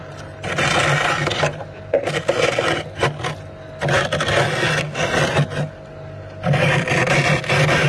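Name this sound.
frost scraping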